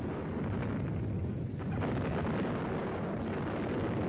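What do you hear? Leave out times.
Artillery barrage on an old newsreel sound track.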